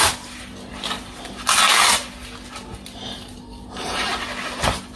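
Velcro straps of a waist-trainer belt ripped open twice, at the start and again about two seconds in, with softer rustling of the garment afterwards.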